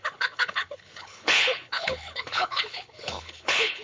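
Slapstick blows with a plastic water bottle: two swishes about two seconds apart, then a sharp smack near the end, amid laughter and talk.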